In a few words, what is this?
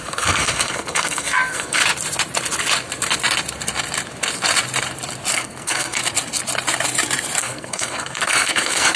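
seed packet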